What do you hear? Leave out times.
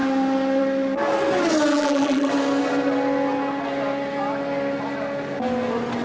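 1975 Formula 1 cars running at full speed on a soaked track, engines at high revs.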